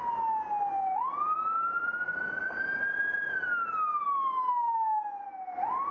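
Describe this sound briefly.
Steady road-traffic noise.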